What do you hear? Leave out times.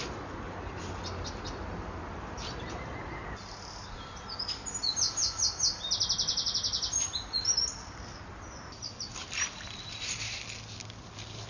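Small birds singing, with several short runs of quick, high, repeated trilling notes over a steady low outdoor background.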